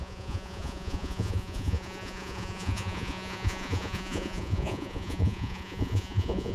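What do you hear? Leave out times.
Distant Airbus A321neo jet airliner on approach.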